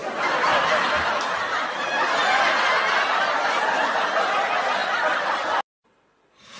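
A crowd laughing, a dense, busy swell of many voices that cuts off suddenly just before six seconds in. After a brief silence, a dog starts a low snore near the end.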